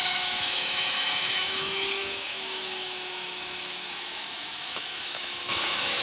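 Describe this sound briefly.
E-sky Belt CP electric RC helicopter flying: a high-pitched whine from its motor and gears over the rotor hum, gliding up and down in pitch as it moves around.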